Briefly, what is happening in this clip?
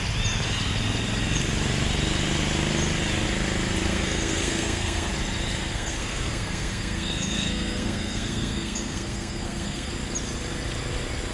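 Outdoor forest ambience: a steady high insect drone.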